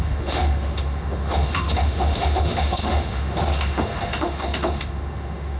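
A failed air-start attempt on a Detroit Diesel 6-71 two-stroke bus engine: a low drone with irregular clicking that dies away about four and a half seconds in without the engine catching. The air starter has run out of air.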